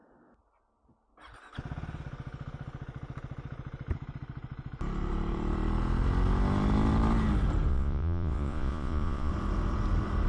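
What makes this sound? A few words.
motorcycle engine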